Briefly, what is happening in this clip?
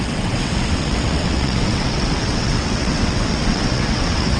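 Steady rush of turbulent river water churning below a dam spillway, an even wash of noise with no breaks.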